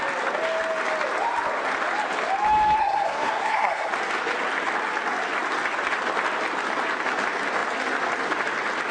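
A room full of people clapping steadily, with a few voices whooping and cheering in the first few seconds.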